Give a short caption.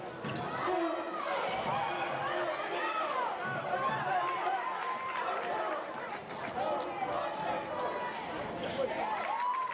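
A basketball bouncing on a hardwood gym floor during play, with many clicks and knocks, under steady crowd voices and shouts.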